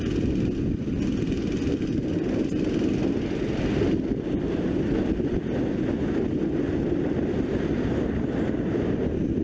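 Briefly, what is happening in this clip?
A 9 hp kart engine heard close up from an onboard camera, running hard through a lap.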